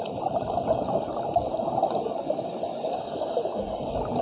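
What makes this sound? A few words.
bubbles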